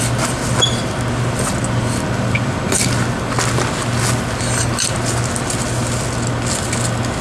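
A garden fork working soil: a few faint scrapes and short sharp clicks, the sharpest about half a second in and about four and a half seconds in, over a low steady hum.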